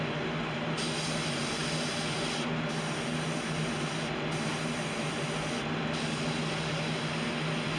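Iwata airbrush hissing as it sprays paint in four bursts, the trigger released briefly between them, starting about half a second in and stopping near the end. A steady low hum runs underneath.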